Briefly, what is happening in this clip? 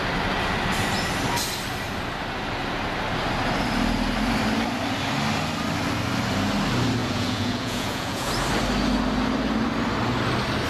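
Diesel engine of a NordWestBahn Talent railcar running as the train rolls slowly by, with the rumble of its wheels on the track.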